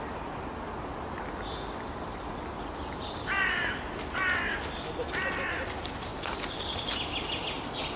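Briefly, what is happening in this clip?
Outdoor park ambience: birds calling repeatedly in short bursts of notes over a steady background noise.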